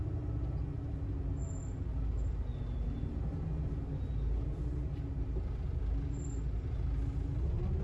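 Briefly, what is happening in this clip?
Volvo B7TL double-decker bus's six-cylinder diesel heard from the top deck, over a steady low rumble.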